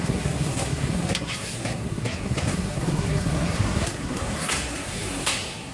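A metal spatula scrapes and knocks against a round iron griddle as a large pancake is lifted off and folded, heard as several short sharp scrapes and knocks. Under them runs a steady low, engine-like mechanical hum.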